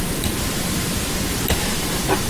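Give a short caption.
Computer mouse button clicking.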